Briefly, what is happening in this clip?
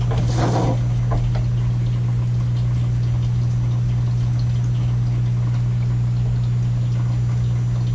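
A steady low hum under faint scratching of an alcohol marker on paper.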